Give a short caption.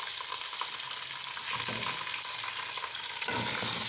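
Raw chicken pieces sizzling as they are dropped one by one into hot oil with whole spices and ginger-garlic paste in a nonstick pot. The frying hiss grows louder as more pieces go in.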